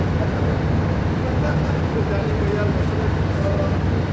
Soundscapes > Urban
Saint Nazaire motor boat voices
2 men on a small boat working in Saint Nazaire.
ambiance, dock, Saint-Nazaire, ship, work, boat, people, voices, engine, harbour, ambience, men, field-recording, city, docks, port